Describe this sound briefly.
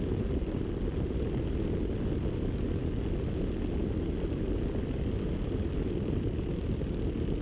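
Light propeller aircraft in cruise: a steady engine-and-propeller drone mixed with wind rushing over the microphone, unchanging throughout.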